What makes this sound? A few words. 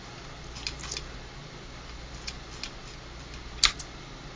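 computer clicks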